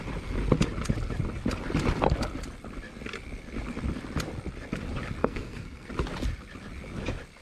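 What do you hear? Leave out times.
Mountain bike riding fast down a dirt trail: wind buffeting the camera microphone as a low rumble, with tyre noise and frequent sharp rattles and knocks from the bike over bumps.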